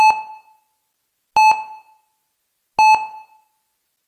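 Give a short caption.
Heart rate monitor beeping.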